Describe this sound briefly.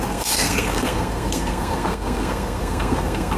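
Eating a piece of boiled bamboo shoot.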